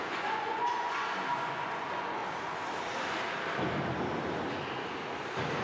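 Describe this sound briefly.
Ice hockey game sounds in a rink: steady noise with a few sharp knocks, like sticks and skates on the ice.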